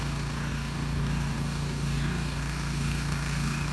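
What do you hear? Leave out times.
Small gasoline engine of a portable water pump running steadily at constant speed.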